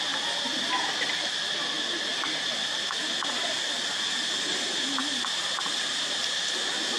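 Steady insect chorus, an even high-pitched hum. A few short sharp ticks come in two groups of three around the middle.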